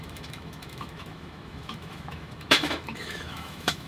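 Metal tableware clinking: utensils knocking against small steel bowls and the cooking pot. A few light ticks, then a sharp clink a little under three seconds in and a smaller one about a second later, over a low steady hum.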